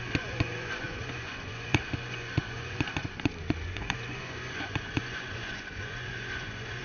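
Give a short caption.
Ski-Doo Summit 600 snowmobile engine idling low and steady, with many short sharp clicks scattered over it.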